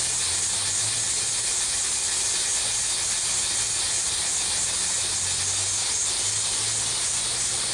紙寮坑, 桃米里Puli Township - Cicada sounds
Cicada sounds
Zoom H2n MS+XY